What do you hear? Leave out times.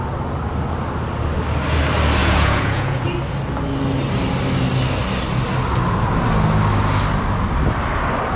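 Road traffic on a busy highway: a continuous run of cars and other vehicles passing, engines running.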